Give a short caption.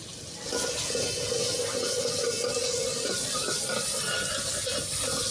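Tomato-onion masala sizzling as it fries in an aluminium pot, stirred with a metal ladle that clicks and scrapes against the pot's sides.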